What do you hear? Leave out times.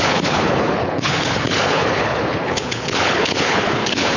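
Display fireworks (1.3G aerial shells) bursting overhead in rapid, nearly continuous succession: a dense barrage of bangs with hardly a pause.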